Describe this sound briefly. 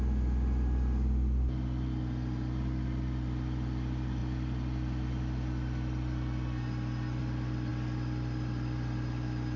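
Kubota LX2610 compact tractor's three-cylinder diesel engine running at a steady speed.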